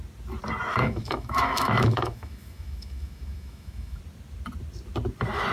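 Soldering work on an LED circuit board: two short bursts of scraping, crackling noise, the first about half a second in with a sharp knock, the second near the end.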